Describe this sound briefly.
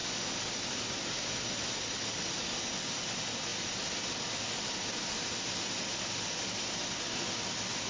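Steady, loud rushing noise of workshop machinery running.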